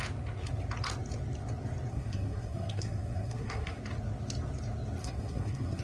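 Scattered soft clicks and wet smacks as a Scottish Fold mother cat licks her nuzzling kittens, over a steady low hum.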